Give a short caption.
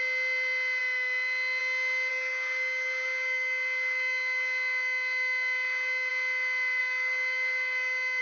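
Handheld electric rotary tool running steadily at high speed, its motor giving a high, constant-pitched whine.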